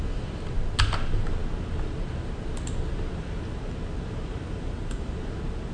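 A few sharp clicks at a computer: the loudest about a second in, a quick double click near three seconds, then single clicks near five and six seconds, over a low steady hum.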